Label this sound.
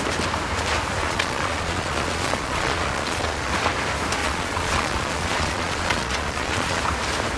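footsteps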